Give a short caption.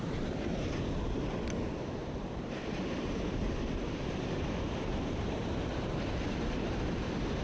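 Ocean surf breaking and washing around the shins in the shallows, a steady rushing wash, with wind buffeting the microphone.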